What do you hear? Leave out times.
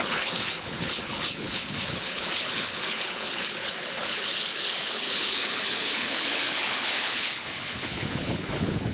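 GWR 2-8-0 steam locomotive No. 3803 passing at work with a passenger train: a loud, steady rush of exhaust and running noise.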